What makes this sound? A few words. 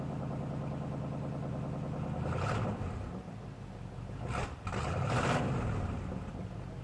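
pickup engine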